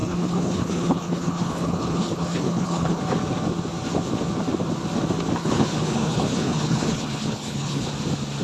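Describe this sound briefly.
Engine of the motorboat carrying the microphone, running steadily under way, with wind buffeting the microphone and water rushing past.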